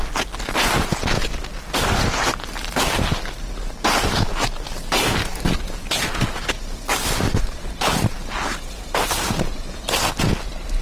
sonopoetic path, Maribor, Slovenia - walking poem, drops of life
snow, steps, spoken words, whisperings, small stream, distant traffic noise